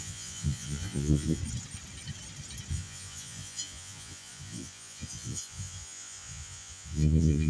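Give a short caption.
Wind gusting over the phone's microphone, a rumble that swells and drops.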